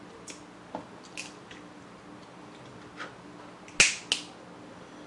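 A few soft mouth clicks as crab meat is sucked from the shell, then two sharp cracks about four seconds in as a crab-leg shell is snapped apart by hand.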